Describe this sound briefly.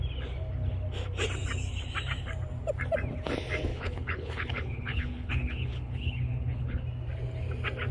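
Small flock of pet ducks giving short, soft quacks and chatter while foraging in grass, over a steady low rumble.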